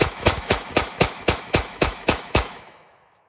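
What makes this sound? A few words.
pistol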